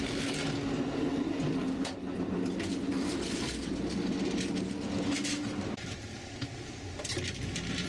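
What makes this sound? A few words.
train gangway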